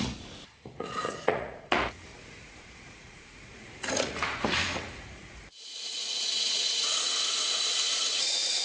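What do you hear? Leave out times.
A few knocks and scrapes of metal being handled.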